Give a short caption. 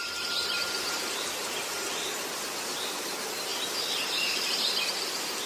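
Steady outdoor background noise with faint bird chirps.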